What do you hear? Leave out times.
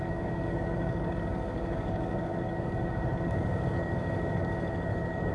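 Helicopter engine and rotor noise, a steady drone with constant whining tones over a fast low pulsing.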